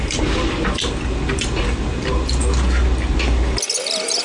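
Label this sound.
eating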